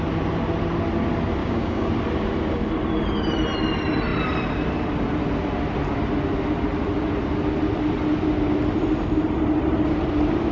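Rubber-tyred Paris Métro Line 6 trains running along the elevated viaduct, a steady rumble and hum. Several high whining tones fall in pitch about three to four seconds in.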